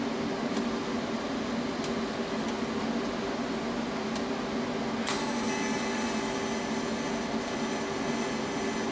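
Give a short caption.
TIG welding arc tacking steel plate: two arcs.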